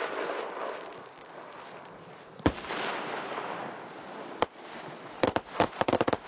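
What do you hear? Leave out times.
A 4-inch aerial firework display shell: a quick cluster of sharp bangs as it leaves its mortar, a hiss.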